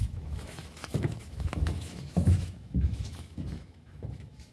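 Footsteps of a man in shoes walking across the hard floor of a television news studio: about seven heavy, evenly paced steps, fading near the end.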